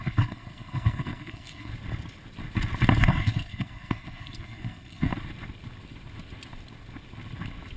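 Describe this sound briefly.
Mountain bike riding fast down a dirt singletrack strewn with dry leaves: tyre noise and the bike rattling over the bumps.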